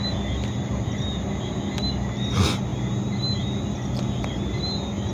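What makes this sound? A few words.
cricket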